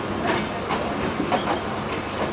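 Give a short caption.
Passenger train coaches rolling round a curve, heard from aboard.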